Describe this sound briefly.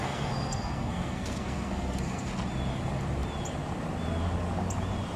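Road traffic at a signalized intersection: cars, SUVs and a truck running and passing, with engine hum and tyre noise that swells as vehicles go by.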